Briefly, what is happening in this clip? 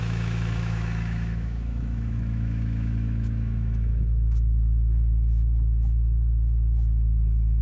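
2018 Kia Stinger engine idling steadily.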